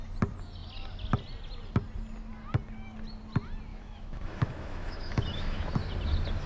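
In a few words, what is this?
ambience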